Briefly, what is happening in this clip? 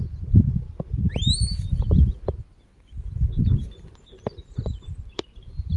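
A sheepdog handler's whistle commands.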